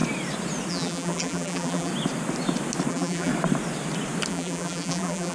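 A 3 mm hex key tightening the casing screws of a Bafang mid-drive e-bike motor: a few light, sharp clicks, spaced a second or so apart, over a steady background hiss.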